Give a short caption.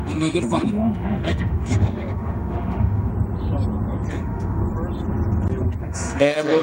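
Steady low rumble of a car driving, heard inside the cabin, under indistinct voices in the back seat.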